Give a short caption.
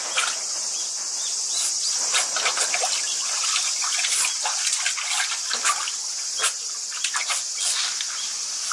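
Water splashing and trickling in irregular bursts as hands scoop and pour it over a wet tanuki in a plastic tub. A steady high chirring of insects runs underneath.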